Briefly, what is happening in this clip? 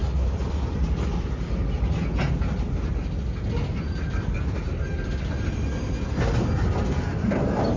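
Freight cars rolling slowly past at close range: a steady low rumble of wheels on rail.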